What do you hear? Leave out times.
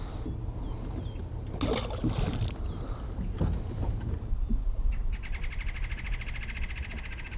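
An angler casting from an aluminium fishing boat.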